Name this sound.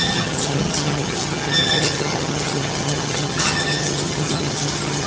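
freight train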